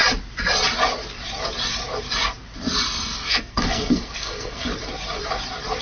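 Wooden spoon scraping in repeated strokes across a non-stick frying pan, stirring granulated sugar as it melts into caramel over a low flame.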